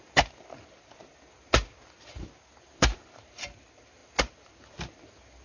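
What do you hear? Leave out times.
Repeated sharp chopping strikes, like a blade hitting wood.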